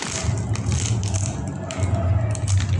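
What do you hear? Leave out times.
Crinkling of a plastic snack bag as it is handled and a handheld mini heat sealer is slid along its top edge to seal it, with irregular crackles over a low rumble.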